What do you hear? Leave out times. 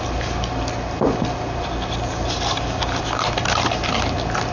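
A small dog chewing a crunchy cookie, with short crunches coming irregularly and pausing in between.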